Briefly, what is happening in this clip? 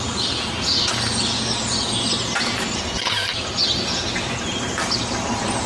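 Birds chirping over a steady background of city traffic, with a few sharp clicks scattered through.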